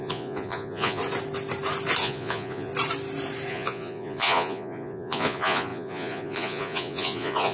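A knife clicking and scraping against the metal sides of a loaf tin as it loosens a baked sponge cake, with many small ticks and a few sharper knocks, the loudest about one and a half seconds in and again about four seconds in.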